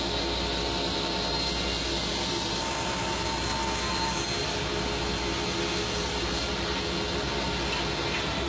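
A woodworking power tool running at steady speed, an even mechanical whine with a low hum beneath it; a single sharp knock sounds near the end.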